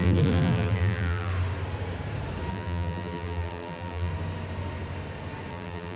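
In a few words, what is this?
motorcycle engine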